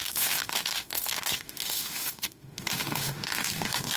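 A foil trading card pack wrapper being torn open and crinkled by hand: dense crackling rustle, with a sharp click about a second in and a brief pause about two seconds in.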